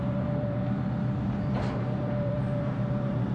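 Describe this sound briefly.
Diesel engine of a Hitachi Zaxis 210F amphibious excavator running steadily under working load, with a constant whine over it and a few faint knocks.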